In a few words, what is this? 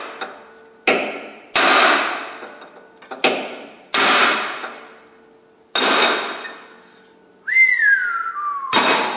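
hammer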